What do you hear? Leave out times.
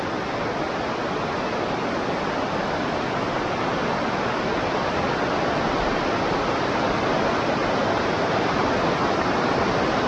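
Rushing river water: a steady, even rush that grows gradually louder.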